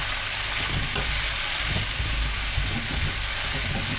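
Chopped red and green peppers and garlic sizzling steadily in olive oil in a frying pan while being stirred with a wooden spatula, cooking down until soft. A single sharp click about a second in.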